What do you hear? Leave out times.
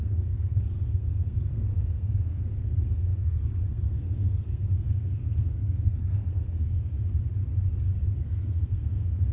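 A steady low rumble, with a few faint, short high chirps over it.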